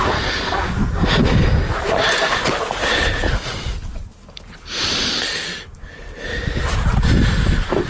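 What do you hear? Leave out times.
Heavy breathing from exertion, with the rustle and scrape of a nylon cargo strap being thrown and pulled over tarp bundles on a flatbed trailer deck.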